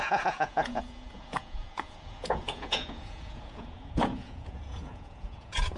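A man's short laugh, then scattered sharp knocks and clicks of clay bricks and a steel brick trowel being handled while bricks are laid on a gable.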